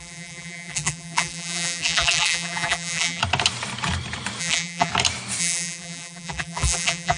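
Computer keyboard keystrokes: faint, irregular clicks and taps, some in quick clusters, as code is edited.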